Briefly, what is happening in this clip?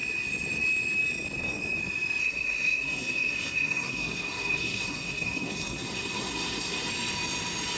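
Freight cars rolling past on a curve, their steel wheels giving a steady high squeal against the rails over the low rumble of the train, with other higher squeals coming and going.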